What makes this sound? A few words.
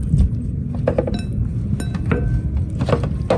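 scraping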